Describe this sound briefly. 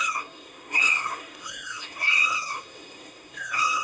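A cat meowing over and over.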